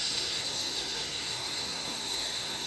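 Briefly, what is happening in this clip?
20-volt cordless drill driving a screw through a vinyl sticker into an RC truck body.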